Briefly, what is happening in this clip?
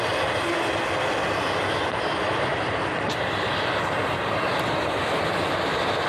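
Double-stack intermodal train's well cars rolling past: a steady noise of steel wheels on the rail.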